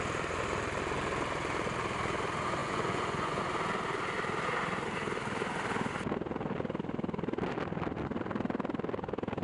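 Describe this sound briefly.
MV-22B Osprey tiltrotor hovering low overhead: loud, steady rotor and turbine noise.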